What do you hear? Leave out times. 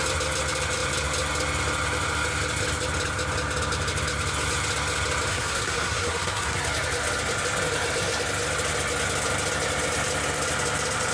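Footsteps crunching in snow.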